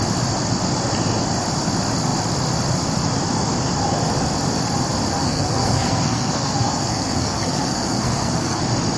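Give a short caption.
Crickets singing in a steady, high-pitched chorus.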